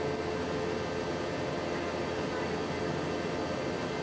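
Jet engine noise inside the cabin of a Boeing 717-200 in flight, from a seat beside its rear-mounted Rolls-Royce BR715 turbofan: a loud, steady rush with a steady hum running through it.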